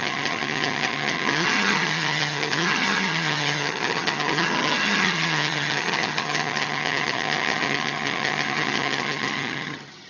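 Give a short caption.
Freshly rebuilt Yamaha two-stroke twin-cylinder jet ski engine running. Two sets of three quick throttle blips, each rev rising sharply and falling back to idle.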